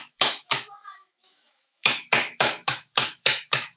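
Meat tenderizer mallet pounding a plastic food bag of ice cubes on a countertop, crushing the ice into small pieces. Three blows, a pause of about a second, then quick steady blows about four a second.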